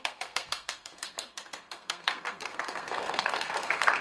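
Hands clapping in a fast, steady rhythm, about five claps a second, loosening into denser, less even applause in the second half.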